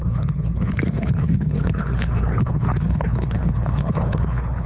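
Pool water heard by a camera held underwater: a steady muffled low rumble with many small clicks and pops of bubbles.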